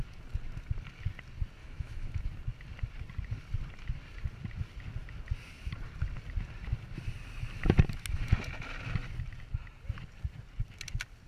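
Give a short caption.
Mountain bike being ridden fast over a bumpy dirt trail: a dense low rumble of tyre and frame jolts with scattered rattling clicks, heard close to the rider's camera.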